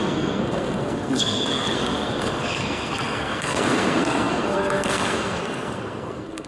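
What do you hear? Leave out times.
Table tennis rally with the sharp clicks of the ball being struck, under a crowd of spectators cheering and shouting.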